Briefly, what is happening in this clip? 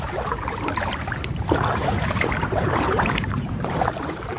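Water sloshing and swishing as people wade waist-deep through floodwater, in uneven surges, over a steady low rumble.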